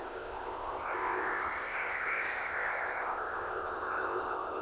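LiAZ 5292.67 city bus pulling away from a stop and driving off, its engine and tyres making a steady rushing noise.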